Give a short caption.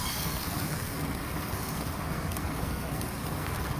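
Beef burger patties sizzling on a charcoal grill, fat dripping onto the hot coals, with a few faint crackles over a steady low rumble.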